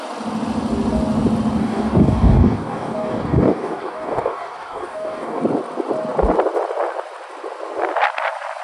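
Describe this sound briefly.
Wind gusting across the microphone outdoors, with rustling handling noise, coming and going unevenly.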